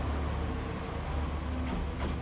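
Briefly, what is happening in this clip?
KiHa 47-series diesel railcar train (the Kanpachi-Ichiroku set) pulling out of the station, with a steady low engine rumble and running noise on the rails.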